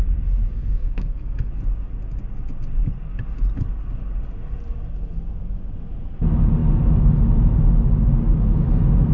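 Car interior noise: a low engine hum and rumble while the car waits at traffic lights, with a few faint clicks. About two-thirds of the way through it cuts abruptly to louder road and engine rumble as the car drives at speed.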